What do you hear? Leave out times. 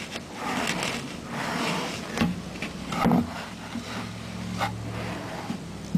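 Objects in a reptile vivarium being handled and set into play sand: several sharp knocks.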